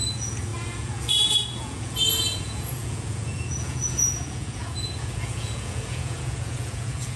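Steady low rumble of road traffic with two short, high-pitched vehicle horn toots, one about a second in and another about a second later.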